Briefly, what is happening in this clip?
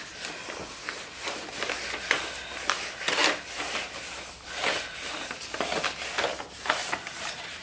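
Diamond painting canvas and its plastic protective film being handled and smoothed down by hand: irregular rustling, rubbing and crinkling, with a few louder crinkles along the way.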